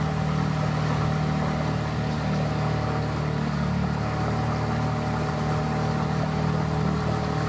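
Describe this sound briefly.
Small river boat's engine running steadily at cruising speed, heard from on board.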